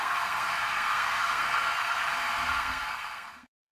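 Steady background hiss with a faint hum, the recording's room tone, with a soft low thump near the end. It fades out about three and a half seconds in, leaving silence.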